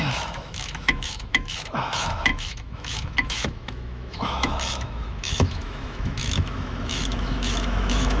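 Hand socket ratchet clicking in short, irregular strokes as the top nut of a front anti-roll bar drop link is worked loose.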